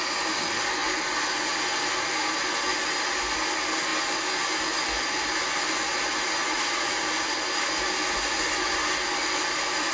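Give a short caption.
Facial steamer running with a steady hiss and hum.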